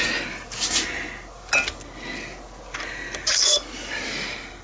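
Steel differential parts clinking against each other and the workbench as they are handled: one sharp clack nearly two seconds in, then a short cluster of clinks that ring briefly about three and a half seconds in.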